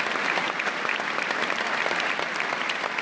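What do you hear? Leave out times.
Stadium crowd applauding: thousands of people clapping steadily as a tribute.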